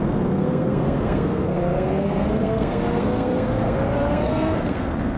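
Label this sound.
dirt bike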